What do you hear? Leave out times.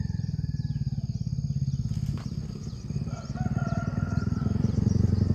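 Roosters crowing a few times, over a steady high insect trill.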